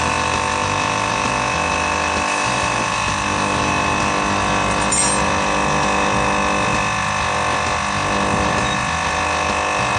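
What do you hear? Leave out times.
Induction heater humming steadily with several steady tones.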